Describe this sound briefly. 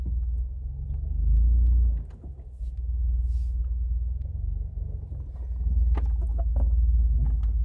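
A Jeep's engine and drivetrain rumbling low as it crawls over a rough, rutted woodland trail, with scattered knocks from the vehicle jolting over bumps.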